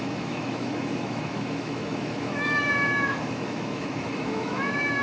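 Ragdoll kitten meowing twice: a high call of under a second about halfway through, then a second call near the end that rises in pitch at its start.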